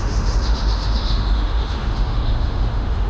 all the mornings of the ... - mar 6 2013 wed